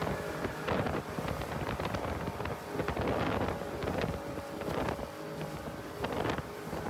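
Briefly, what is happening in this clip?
Sea-Doo jet boat's Rotax 4-TEC engine running under way. Its pitch dips and climbs as the throttle is worked, while the light hull slaps and splashes over choppy waves and wind rushes across the microphone.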